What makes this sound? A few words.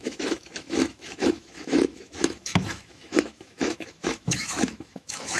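ice chewing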